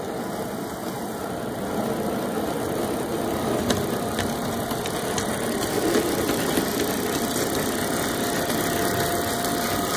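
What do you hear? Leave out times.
Sixty-year-old two-rail O scale model steam locomotive, a Reading class I8 2-8-0, running along the track: a steady mechanical whir of its electric motor and gear drive, with its wheels rolling on the rails and a thin whine that comes and goes.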